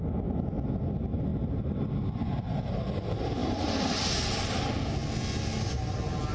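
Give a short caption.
Four turbofan engines of a C-17 Globemaster III military transport jet running at high power for take-off.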